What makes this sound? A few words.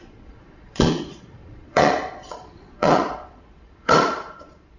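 plastic cup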